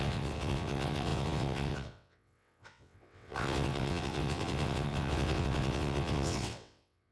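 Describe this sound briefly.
Stihl MS390 two-stroke chainsaw engine running rough.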